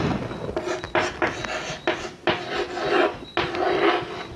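Chalk writing on a chalkboard: a run of short taps and brief scratchy strokes, starting about a second in.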